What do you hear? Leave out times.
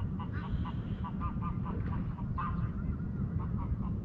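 Birds calling.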